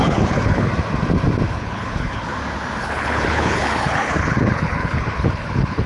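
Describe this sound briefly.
Road traffic: several cars passing one after another, each swelling and fading, with wind rumbling on the microphone.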